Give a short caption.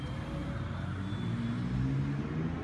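Car engine and exhaust revving and accelerating on a city street, its pitch rising and falling several times.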